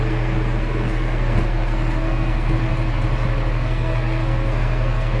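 Steady mechanical hum of a running appliance, with a few faint clicks.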